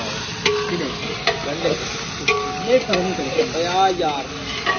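A long-handled metal ladle stirring potatoes and chicken frying in oil in a large aluminium pot, scraping along the pot and knocking against it in several sharp clanks, over a steady sizzle.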